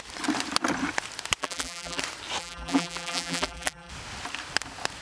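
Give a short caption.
Wet seaweed being heaped onto a hot cooking pit, crackling and sizzling with many sharp pops over a steady hiss, along with the rustle of the strands as handfuls go on.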